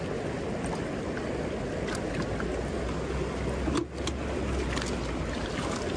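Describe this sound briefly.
A river's flowing water rushing steadily.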